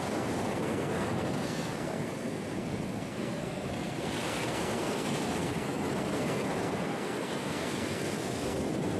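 Steady surf washing onto a sandy beach, mixed with wind noise on the microphone.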